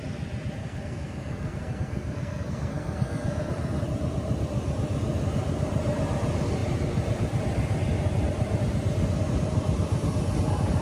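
Isuzu Borneo truck's diesel engine idling, a steady low rumble that grows gradually louder.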